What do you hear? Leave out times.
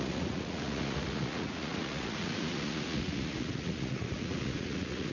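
Black Sea surf breaking on a sandy beach.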